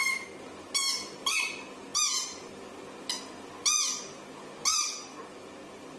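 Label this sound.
squeaky toy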